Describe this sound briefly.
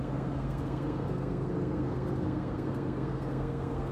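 Steady engine drone and road noise heard from inside a moving vehicle on the highway.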